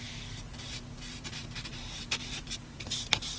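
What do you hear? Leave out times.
Flat paintbrush stroking wet watercolour across watercolour paper: many short, soft brushing scrapes one after another, over a steady low hum.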